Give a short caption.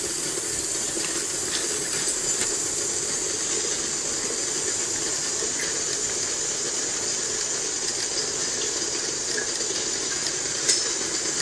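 Home distillation still running, its copper bubble-cap column under heat: a steady hiss with a low hum beneath it and a few faint ticks.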